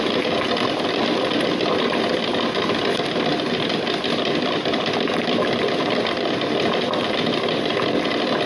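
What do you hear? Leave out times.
Water at a rolling boil in a stainless steel pot, bubbling hard, with eggs jostled by the boil rattling and knocking against the pot in a steady fast patter.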